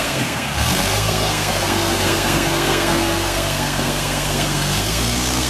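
The Flitzer biplane's Jabiru 2200 flat-four aero engine running at low taxi power, its propeller turning. The engine note drops briefly and picks up again just under a second in, then holds steady with a slight change in pitch near the end as the throttle is worked.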